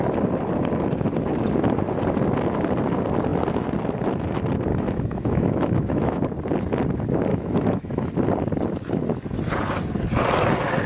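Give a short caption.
Wind rushing over the camera microphone while a bicycle rolls and rattles over a dirt road: a steady low rush with frequent small knocks.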